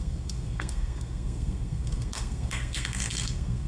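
A few light, irregular clicks and taps of a metal loom hook against a plastic rubber-band loom and its pegs as rubber bands are looped and released.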